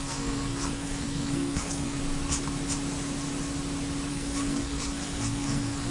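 Felt-tip pen scratching short strokes on paper, about a dozen brief strokes in irregular spurts, over a steady low hum and hiss.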